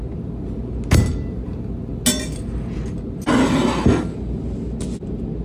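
Kitchenware clinking: three sharp clinks of a utensil against a ceramic plate, the second with a short ring, and a brief scrape just before the third, over a steady low hum.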